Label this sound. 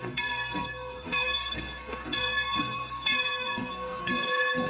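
locomotive bell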